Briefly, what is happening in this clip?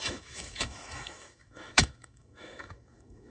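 Scattered rustling and small clicks of someone walking through dry grass and fallen leaves.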